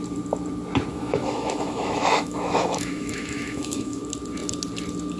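Soft squishing of cooked potato pasta clumps in a colander, with two small clicks a little over half a second in and a brief rustle in the middle.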